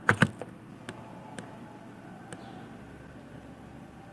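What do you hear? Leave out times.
A few sharp computer keyboard and mouse clicks over a low room background.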